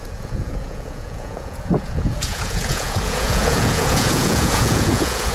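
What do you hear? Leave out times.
Lada Niva five-door 4x4 driving slowly through a muddy puddle in first gear, low range, almost without throttle. A low rumble with wind on the microphone.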